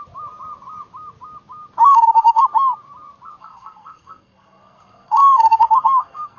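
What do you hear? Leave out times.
Local zebra dove (perkutut) singing.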